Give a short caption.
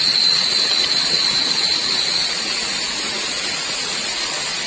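Night insect chorus in tropical forest.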